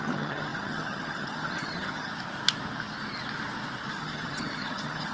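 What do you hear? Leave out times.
Muddy rainwater running over a flooded dirt road, a faint steady rush.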